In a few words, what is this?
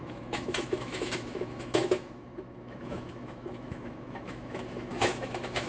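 camping stove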